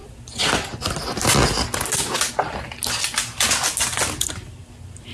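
Pages of a large picture book being handled and turned: a run of papery crinkles and rustles, loudest about one and a half seconds in.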